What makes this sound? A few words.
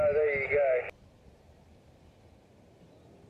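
radio transceiver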